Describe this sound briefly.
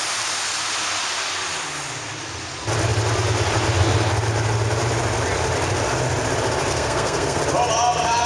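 Turbocharged diesel pulling tractor running at full throttle during a pull.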